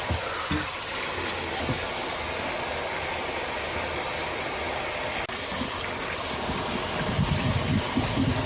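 Tap water runs steadily into a stainless steel bowl and colander while hands rinse a bunch of garlic chives, swishing and splashing them in the water. The flow cuts out for an instant about halfway through, and the splashing grows stronger near the end.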